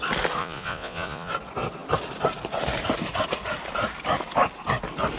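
A dog panting in quick, hard breaths, mixed with scattered short crackles and scuffs.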